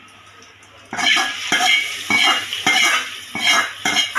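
Hot oil tempering of mustard seeds, curry leaves and dried chilli sizzling as it is poured into sambar, with a metal spoon knocking and scraping in a metal kadai. It starts about a second in as a run of sharp scrapes, roughly two a second.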